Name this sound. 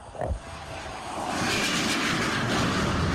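jet airliner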